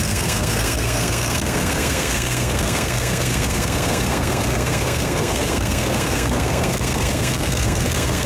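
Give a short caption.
Long-tail boat's engine running steadily at cruising speed, with a low drone and rushing noise of the hull through water and air, and wind buffeting the microphone.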